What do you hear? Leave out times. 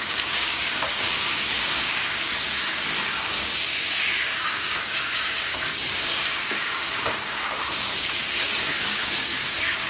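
Water spraying from a handheld shower head onto two wet puppies in a bathtub: a steady hiss of spray that runs on without a break.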